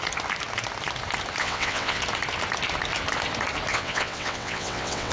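An audience applauding, many hands clapping at once, easing off a little near the end.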